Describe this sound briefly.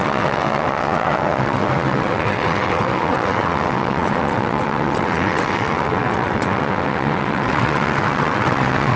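Steady freeway traffic noise.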